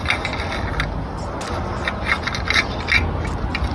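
Large steel hex spindle nut on a truck's rear hub being worked by a gloved hand: scattered light metallic clicks and scrapes, the loudest about three seconds in.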